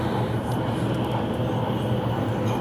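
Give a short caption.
Taiwan High Speed Rail train running at speed, heard from inside the passenger car: a steady low rumble with a constant hum.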